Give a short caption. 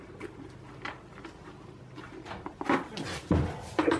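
Goats moving about in a pen: scattered clicks and knocks.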